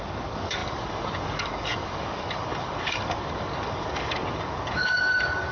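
7¼-inch gauge live-steam locomotive running along the track with its riders, a steady rushing noise with scattered metallic clicks. About four and a half seconds in, a brief high-pitched tone sounds for just under a second.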